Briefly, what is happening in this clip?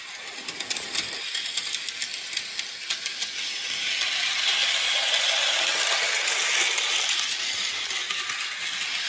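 HO-scale model train locomotive running on its track.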